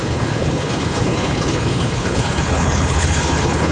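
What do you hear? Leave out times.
Steady engine and road noise of riding through dense traffic, with vehicle horns tooting.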